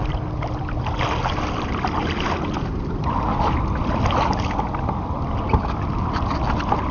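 Steady wind on the microphone and water splashing against a plastic kayak hull on a choppy sea, with a light knock near the middle.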